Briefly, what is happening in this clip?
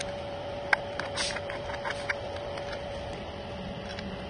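Small metallic clicks and taps as a key blank is handled and seated in the clamp of a 2M2 Tank 2 Pro key cutting machine.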